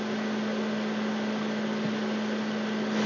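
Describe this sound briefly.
Steady low hum over a faint even hiss: background room tone.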